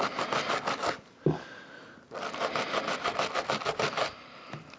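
Rapid back-and-forth scrubbing strokes on a small AR-15 bolt carrier group part freshly wet with gun cleaner, in two runs of about six to eight strokes a second with a pause between. A short thump comes in the pause, about one and a half seconds in.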